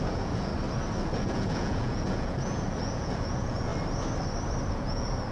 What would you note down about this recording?
Pedestrian bridge above the Smichov Railway Station. The composition of the locomotive and the flock of swifts, an important part of the Prague soundscape. The bridge connects Smíchov and Radlice district and in the middle is the stairs to the perron where few local trains are departure to Hostivice. In distance hums the highway and Mrázovka Tunel.